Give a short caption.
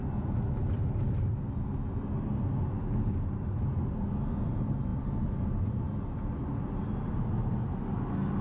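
Pagani Huayra's twin-turbo V12 running steadily at a cruise, heard from inside the cabin, under heavy road and tire noise from very loud tires.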